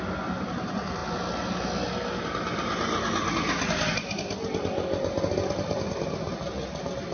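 Motor traffic running steadily, with a hiss that builds over a couple of seconds and stops abruptly about halfway through.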